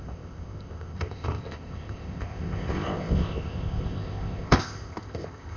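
Rubber grommet caps being worked out of a plastic cowl panel by hand: creaking and rubbing, with one sharp snap about four and a half seconds in. A steady low hum runs underneath.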